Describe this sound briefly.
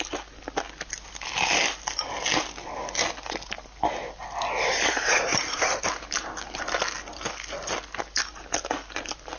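A person biting and chewing a crumb-coated fried patty, crunching through its crust with a steady run of crackly chews.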